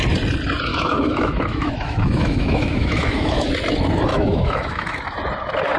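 Mountain bike riding down a rough trail: wind buffeting the microphone, with tyre rumble and knocks and rattles from the bike over the uneven ground.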